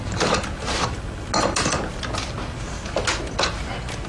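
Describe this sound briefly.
Scattered light knocks and metal clinks from a wooden and bamboo baby crib being assembled by hand, with a wrench working a nut on one of its wooden wheels.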